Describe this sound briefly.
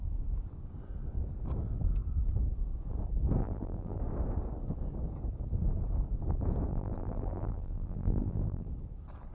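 Wind buffeting the microphone: a loud, low noise that rises and falls in gusts.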